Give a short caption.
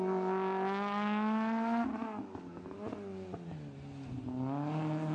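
Peugeot 309 GTi 16V rally car's four-cylinder engine revving hard through the gears, its pitch climbing and dropping at each shift.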